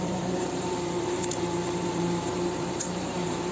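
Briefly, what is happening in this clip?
Battery-powered toy excavator running.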